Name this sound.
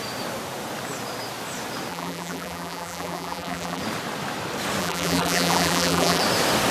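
ocean waves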